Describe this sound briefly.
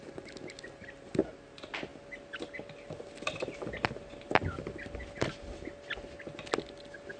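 18-day-old coturnix quail chicks chittering with short, high chirps, while they shuffle, scratch and peck in wood shavings close by, making many sharp taps and clicks. A steady low hum runs underneath.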